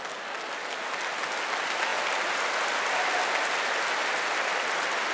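Theatre audience applauding, swelling about half a second in and then holding steady.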